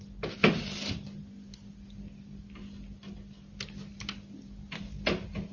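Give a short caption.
Irregular small clicks and plastic-and-metal rattles of hands fitting the carriage timing belt back onto its toothed pulley inside an opened Epson LX dot matrix printer.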